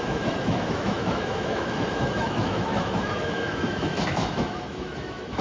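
E3 series Shinkansen train pulling out of a station and passing close by, its wheels clacking over rail joints through steady running noise, with a thin steady high whine that fades about four seconds in. Several sharp, loud clacks come as the last car's bogies pass, and the sound then falls away as the train draws off.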